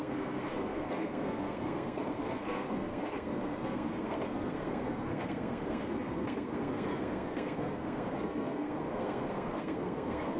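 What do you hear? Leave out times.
A local train running at speed, heard from inside the carriage: a steady rumble of wheels on rail, with scattered clicks from the rail joints.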